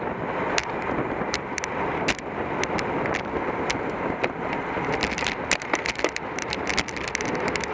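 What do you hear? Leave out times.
Wind rushing over the microphone with road and drivetrain noise from a road bicycle ridden at race speed, with a constant scatter of sharp clicks and rattles.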